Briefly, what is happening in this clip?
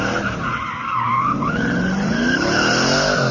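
A classic Chevrolet C10 pickup's engine revving hard, its pitch rising and falling over and over as the truck does donuts.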